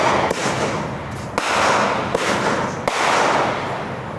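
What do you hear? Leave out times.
Black Cat 'Blue on Blue' 10-shot consumer fireworks cake firing its flaming-ball shots.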